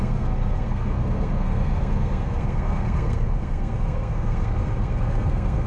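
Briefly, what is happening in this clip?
Cessna 172's piston engine running steadily at low power, heard from inside the cockpit as a deep, even drone.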